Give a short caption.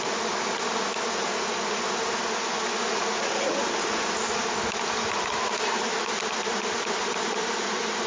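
A mass of honeybees buzzing in a steady hum, many fanning their wings to spread their scent over a newly moved comb frame.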